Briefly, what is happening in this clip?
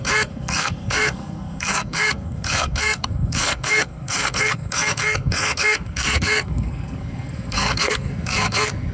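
Cordless electric pruning shears working their motor-driven blade over and over.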